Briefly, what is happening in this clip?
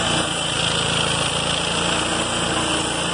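Wood-Mizer LT35 portable band sawmill running steadily while working a 30-inch pine log.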